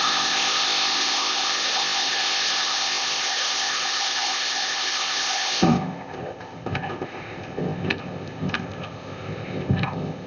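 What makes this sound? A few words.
faucet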